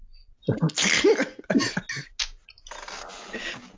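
A man laughing hard in several breathy, gasping bursts, trailing off into a softer exhale.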